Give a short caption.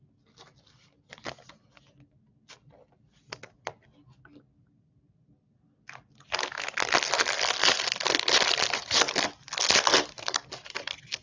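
Foil trading-card pack wrappers being torn open and crinkled.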